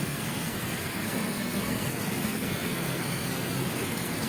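Heavy rain pouring steadily, a dense even hiss, with motorcycle engines idling faintly underneath.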